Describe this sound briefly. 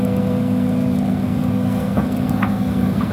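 Hitachi 210 hydraulic excavator's diesel engine running steadily under load as it digs, a steady low hum.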